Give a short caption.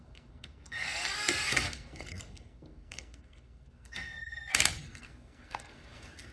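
Cordless drill/driver driving the brass terminal screw of a GFCI outlet down onto the black line wire.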